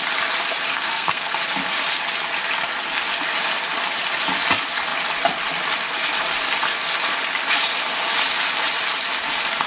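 Chicken tenderloins sizzling in hot olive oil in a frying pan, a steady dense hiss, with a few light clicks as the pieces are turned over with a fork.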